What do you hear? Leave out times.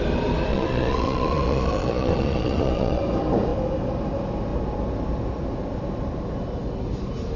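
MTR South Island Line S-train pulling out of the station over a steady low rumble.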